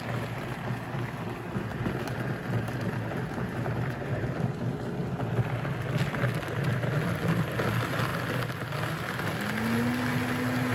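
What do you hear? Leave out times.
Steady rushing noise.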